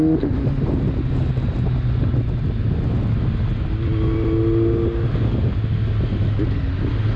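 BMW K1300R's inline-four engine through a Mivv exhaust, pulling hard just after a quickshifter upshift at the very start. The throttle closes under half a second in and the engine drops to lower revs, running on at a part-throttle cruise.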